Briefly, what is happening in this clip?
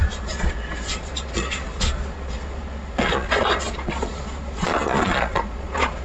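Ritchey Z-Max bicycle tire being worked onto a wheel rim by hand: faint rubbing and scraping of rubber against the rim.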